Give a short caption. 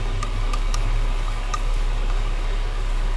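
Tamarind extract with its tempering simmering in a pan on medium flame, cooking down into pulihora paste.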